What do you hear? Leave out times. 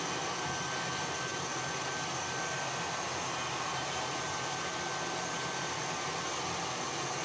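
Hand-held hair dryer running steadily, blow-drying a wet chicken's feathers: an even rush of air with a thin steady whine.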